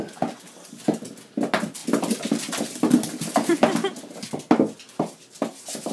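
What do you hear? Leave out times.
Small dogs scrambling across a hard floor after bouncing balls: a busy run of clicks from claws and balls hitting the floor, with the dogs' own vocal sounds mixed in.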